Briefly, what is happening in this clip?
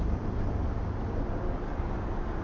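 Street ambience: a steady wash of traffic noise from cars on the road, with a constant low rumble.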